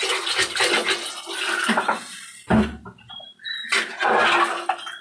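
A metal ladle stirring watery curry gravy in a metal pot, the liquid sloshing and swishing, with a few sharp clanks of the ladle against the pot about two and a half and three and a half seconds in.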